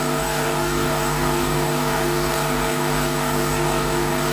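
Steady electrical mains hum: a constant buzz of many even, unchanging tones over faint hiss.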